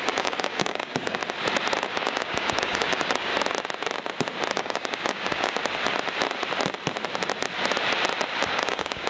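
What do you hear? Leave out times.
Aerial firework shells bursting in a loud barrage.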